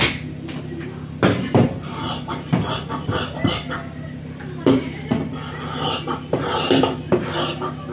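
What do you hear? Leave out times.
Plastic pattern ruler knocked and shifted on a cutting table.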